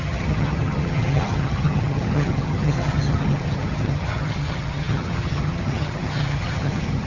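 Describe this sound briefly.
Wind buffeting the microphone in a steady, low rumble, over choppy water slapping and washing below.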